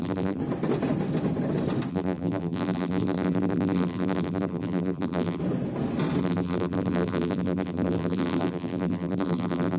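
Pakistan Railways RGE-20 diesel-electric locomotive under way, heard from inside its cab: a steady, loud running rumble with quick sharp clicks of the wheels over the rails.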